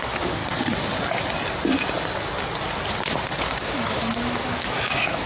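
Open wood fire crackling, with irregular sharp pops over a steady hiss, under fish grilling on a wire rack.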